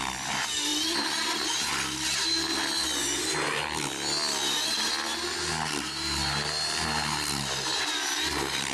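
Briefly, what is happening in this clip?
Radio-controlled helicopter in aerobatic flight, its motor and rotor whine rising and falling in pitch.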